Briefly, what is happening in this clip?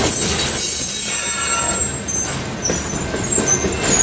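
Freight train covered hopper cars rolling past at close range: a steady rumble and clatter of steel wheels on the rails.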